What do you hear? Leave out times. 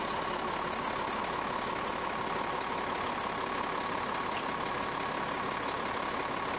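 Cummins ISM straight-six diesel of a 2010 Autocar Xpeditor truck being started.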